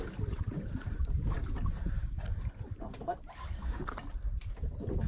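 Wind buffeting the microphone as a low rumble, with repeated short knocks and rustles of handling.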